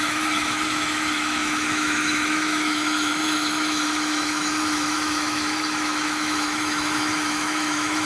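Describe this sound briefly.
Vitamix blender motor running steadily, blending a broccoli-and-cheese soup, with one steady pitched hum over an even whir. It is a long continuous run, the kind that heats the soup in the jar.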